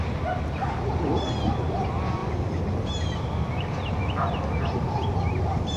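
A bird calls three times, short high-pitched calls about a second and a half apart, with smaller chirps between them, over steady outdoor background noise.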